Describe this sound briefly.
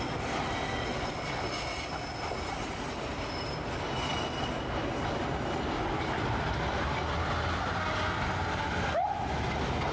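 Passenger trains passing on the rails: a continuous rumble and clatter of wheels on track.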